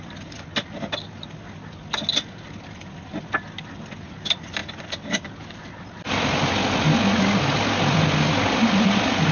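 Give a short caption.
Scattered small clicks and light rattles as a circuit board is handled and moved about by hand.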